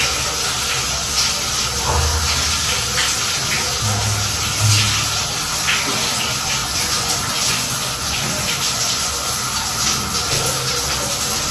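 A steady, even hiss with a few faint soft ticks.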